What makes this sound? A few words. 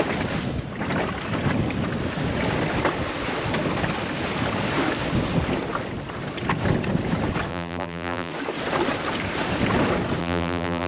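wind noise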